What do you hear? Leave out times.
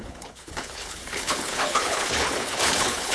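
Wooden water tower collapsing: timber cracking and splintering and debris crashing down over a low rumble.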